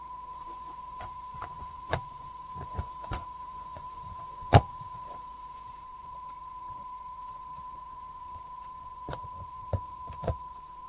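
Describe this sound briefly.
A steady test tone from the CB radio test set-up, with scattered knocks and clicks as the metal mounting bracket and case of a Mustang 3000 CB radio are handled on the bench.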